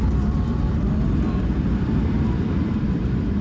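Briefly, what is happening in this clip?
Boeing 737 MAX airliner cabin noise: a loud low rumble of the engines and airflow that slowly eases over the stretch.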